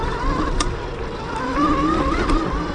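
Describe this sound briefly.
Throne Srpnt 72-volt electric dirt bike's motor whining, its pitch rising and falling with throttle and speed, over a low rumble.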